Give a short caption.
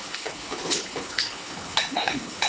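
Metal forks tapping and scraping on a plate as pieces of brownie are cut and picked up: a scattered run of light clicks.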